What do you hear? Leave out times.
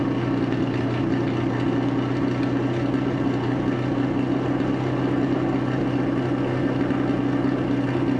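Portable fire pump's engine running steadily at the base, a constant loud drone.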